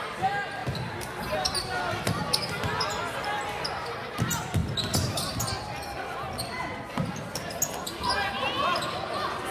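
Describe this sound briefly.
A basketball being dribbled on a hardwood gym floor, short thuds amid steady spectator chatter echoing in a large gymnasium.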